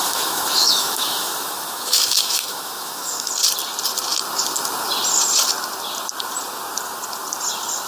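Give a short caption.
A hawfinch and a smaller finch pecking and cracking sunflower seeds on a feeder tray: scattered sharp clicks of seeds and husks.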